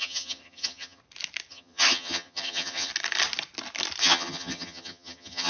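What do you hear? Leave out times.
Wrapper of a Panini Prizm basketball card pack being torn open and crinkled.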